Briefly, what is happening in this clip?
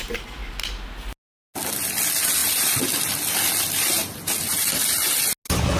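Hands handling packaging: plastic and bubble wrap rustling and crinkling, with scattered small clicks and taps.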